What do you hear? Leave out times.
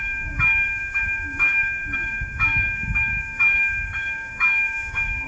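Level crossing's ZV-02 electric warning bell ringing in fast, even strokes, signalling that a train is approaching.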